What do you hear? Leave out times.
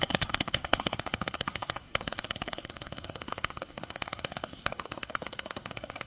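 Fast typing on a GMMK Pro mechanical keyboard with lubed Glorious Panda tactile switches and lubed stabilizers: a dense stream of keystrokes, broken by a few brief pauses.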